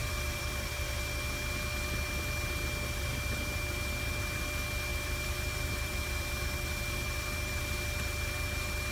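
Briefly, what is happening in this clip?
Lavatory service truck's engine running steadily with a low rumble.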